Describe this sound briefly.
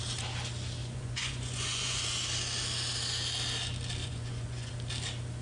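Cricut craft knife being drawn through foam board: a faint scratchy hiss in long cutting strokes, broken by short pauses.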